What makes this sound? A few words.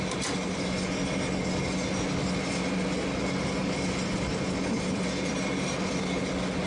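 cowl latch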